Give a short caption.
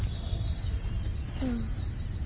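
Steady high-pitched chirring of insects, crickets or cicadas, over a low rumble.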